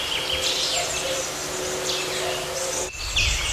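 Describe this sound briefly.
Chorus of songbirds chirping and trilling.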